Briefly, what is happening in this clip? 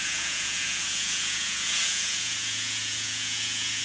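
Steady hiss from a hose running into an open sewer drain.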